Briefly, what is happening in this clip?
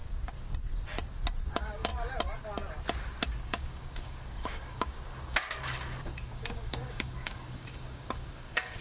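Cleaver chopping the tips off snail shells on a thick round wooden chopping block.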